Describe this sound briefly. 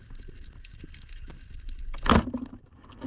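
Underwater sound during a freedive: water moving around the camera, with a low rumble and scattered small clicks.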